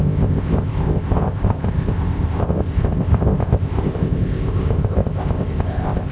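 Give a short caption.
Yamaha 40 hp outboard motor running steadily at cruising speed, pushing a fiberglass speedboat along, with wind buffeting the microphone.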